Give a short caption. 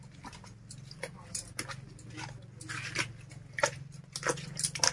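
Wooden pole mashing mango pulp in a metal bucket.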